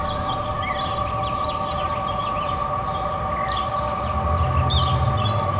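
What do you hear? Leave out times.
Eerie held drone of several steady tones from a drama score, with many short bird chirps scattered over it and a low rumble underneath.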